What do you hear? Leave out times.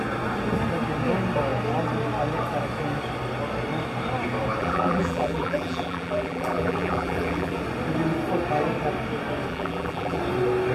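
Indistinct chatter of riders in a boat on a dark ride's indoor waterway, over a steady low hum.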